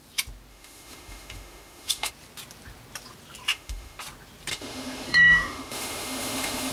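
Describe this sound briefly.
Cooking on an induction cooktop.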